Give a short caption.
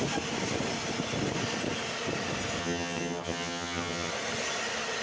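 Iron-ore gondola wagons of a freight train rolling past close by: a steady rumble of steel wheels on rail, with repeated clusters of clacks as the wagons' wheel sets go by and a steady whine underneath.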